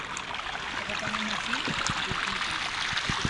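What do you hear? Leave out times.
Salt water trickling along a shallow brine channel between salt pans: a faint, steady trickle that grows slightly louder.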